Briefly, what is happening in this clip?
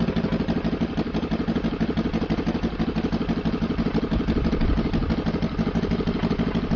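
VT 85 2R 85 cc inline twin-cylinder four-stroke petrol model-aircraft engine running steadily while turning a wooden two-blade propeller.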